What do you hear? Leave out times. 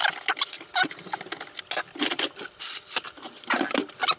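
A vintage VCR being opened up: screws undone and its sheet-metal cover and parts lifted off and set down, a run of irregular clicks, scrapes and metal knocks.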